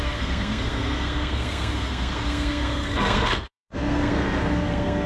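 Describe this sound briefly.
Volvo excavator's diesel engine and hydraulics running steadily under load, heard from inside the cab, as the bucket digs and swings a load of dirt.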